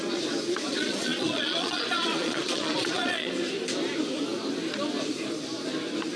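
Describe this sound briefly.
Open-air ambience of a football pitch: distant voices of players and spectators calling out over a steady low murmur, with a few sharp knocks.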